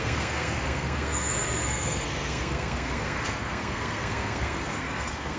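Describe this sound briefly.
Street traffic: a steady low rumble of passing cars.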